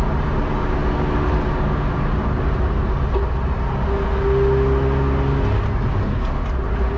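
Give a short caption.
Renault Mégane RS Trophy-R's 1.8-litre turbocharged four-cylinder engine heard from inside the cabin at racing pace, its pitch rising and falling again and again as it accelerates and backs off, over steady road and tyre noise.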